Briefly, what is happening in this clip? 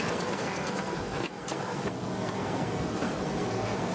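Carton-making machinery running: a steady mechanical clatter with frequent sharp clicks.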